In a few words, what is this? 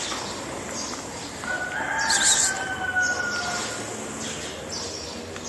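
animal call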